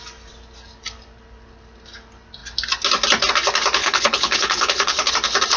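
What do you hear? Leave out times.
A small oracle card deck being shuffled by hand.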